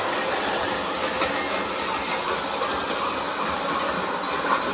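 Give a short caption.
Bachmann G-scale Percy electric model locomotive running on its track pulling a rake of trucks.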